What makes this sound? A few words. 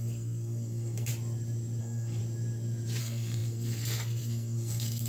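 leaves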